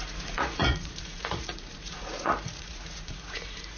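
A glass baking dish of freshly baked cinnamon rolls set down and shifted on a table with an oven mitt: a few light knocks, the loudest about half a second in and another about halfway through.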